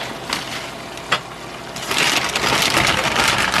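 Plastic bag of baby spinach crinkling and leaves rustling as the spinach is tipped into a frying pan, getting louder and denser about halfway through, with a sharp click just after a second in.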